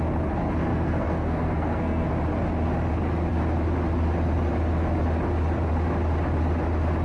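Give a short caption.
Loud, steady drone of a container ship's engine room machinery running, with a deep constant hum under a broad machine roar.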